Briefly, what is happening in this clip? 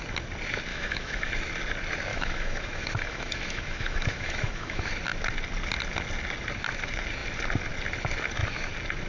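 Salsa Bucksaw fat-tire full-suspension mountain bike rolling along a dirt trail: tyre noise on the ground with frequent small knocks and rattles from bumps. A steady high-pitched buzz runs underneath.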